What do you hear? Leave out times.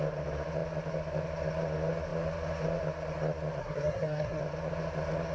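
Multirotor drone's electric motors and propellers humming steadily, heard from the camera carried on it.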